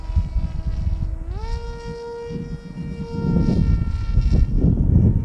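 Electric motor and propeller of a small foam-wing RC plane buzzing at a steady pitch, which steps up sharply about a second in and then holds at the higher note. Gusty wind rumbles over the microphone throughout.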